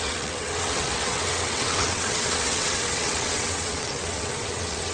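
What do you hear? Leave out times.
TIG (argon) welding arc on stainless steel.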